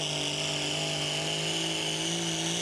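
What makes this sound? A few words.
tractor engine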